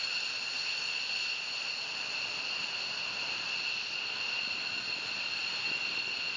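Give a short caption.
F-15 Eagle fighter jets taxiing, their twin jet engines at idle giving a steady high-pitched whine over a rushing hiss.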